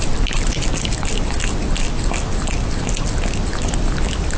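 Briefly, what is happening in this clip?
Pomeranian biting and chewing dried vegetable chips, a run of many quick crisp crunches.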